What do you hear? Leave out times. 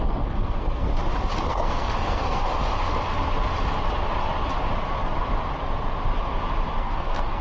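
Suzuki Jimny driving: a steady rumble of engine and tyres, with a few scattered clicks and knocks.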